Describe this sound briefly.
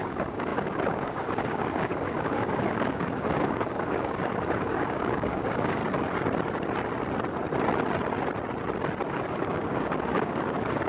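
Passenger train running at speed: steady rumble and rushing noise with wind buffeting the microphone.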